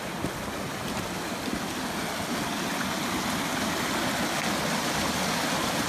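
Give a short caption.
Glacial meltwater stream rushing over ice and stones: a steady noise of running water that grows a little louder.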